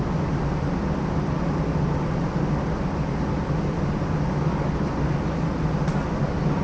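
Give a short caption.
New Orleans Canal Street line streetcar running along its rails, heard from on board as a steady low rumble.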